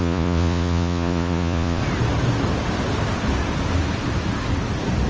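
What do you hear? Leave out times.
Ocean surf washing onto Waikiki Beach, a steady rushing, with wind buffeting the microphone.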